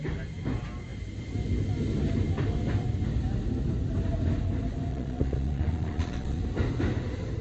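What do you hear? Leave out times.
Keikyu New 1000 series electric train running, heard from inside the driver's cab: a continuous rumble of wheels on rail.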